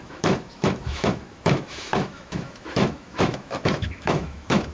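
Wooden pestle pounding chilies and garlic in a wooden mortar: steady, evenly spaced thuds, about two and a half a second.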